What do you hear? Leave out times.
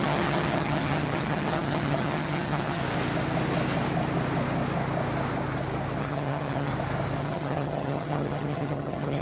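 Fishing boat's engine running steadily while underway.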